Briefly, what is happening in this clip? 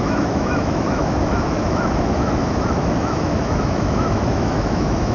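Steady outdoor noise of wind and distant traffic.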